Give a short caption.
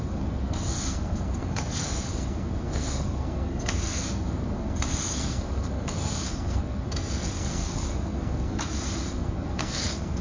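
Push broom bristles sweeping loose oil-absorbent granules back and forth across a concrete floor, soaking up used motor oil.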